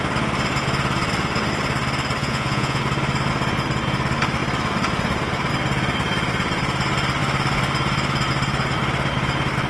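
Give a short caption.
Woodland Mills HM122 portable band sawmill running, its gas engine driving the band blade at a steady pitch.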